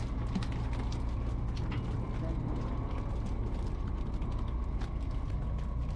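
A fishing boat's engine running with a steady low drone, with many small clicks and ticks over it.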